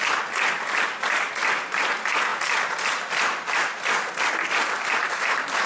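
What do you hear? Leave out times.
Audience applauding.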